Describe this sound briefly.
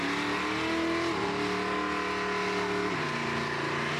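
Car doing a burnout: the engine is held at high revs, rising and falling, while the spinning rear tyres screech continuously.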